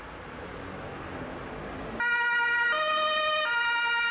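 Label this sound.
siren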